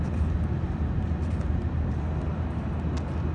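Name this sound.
ambient noise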